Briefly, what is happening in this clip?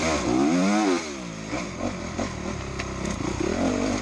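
Enduro dirt bike engine heard from on the bike, revving hard and falling away again and again as the rider works the throttle and gears along a rough trail.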